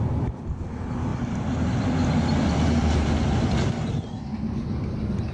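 A heavy truck with a trailer driving past, its engine and tyre noise building to its loudest about three seconds in, then easing off.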